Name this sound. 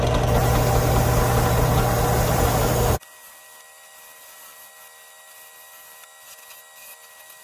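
drill press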